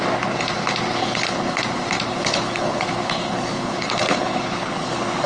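Stylus tapping on a Nokia N900's touchscreen: a string of small, irregular clicks, with a quick cluster of louder ones about four seconds in.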